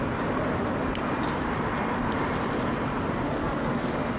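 Steady city street ambience: an even wash of urban background noise with a faint steady hum, likely traffic, and a single sharp tick about half a second in.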